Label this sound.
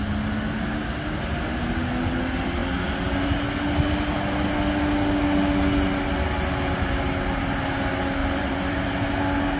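diesel locomotive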